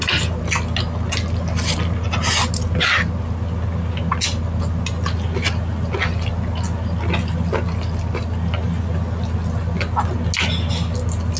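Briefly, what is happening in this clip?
Two people eating saucy spicy chicken feet and enoki mushrooms by hand: scattered wet lip smacks, sucking and chewing clicks, a few of them sharper and louder, over a steady low hum.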